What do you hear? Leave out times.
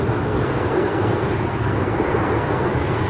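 Jet airliner engines passing on the landing approach: a steady, loud engine rush.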